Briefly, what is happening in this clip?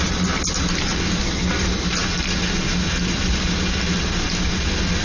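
A thin stream of water trickling from a bathroom tap, with scattered drips and small sharp splashes as a cat paws at the stream.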